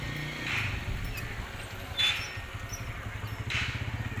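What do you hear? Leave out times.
A steady low engine hum with a fine rapid pulse, like a small motor running.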